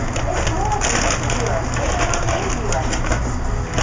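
A bird cooing in the background, repeated short calls over a low steady hum.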